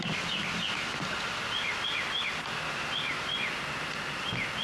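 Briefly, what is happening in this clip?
Small birds chirping, many short high notes repeating over steady outdoor background noise, with a few sharp clicks.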